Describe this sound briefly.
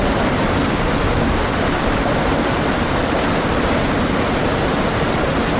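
Steady rain: an even hiss of many drops, with now and then a single drop standing out.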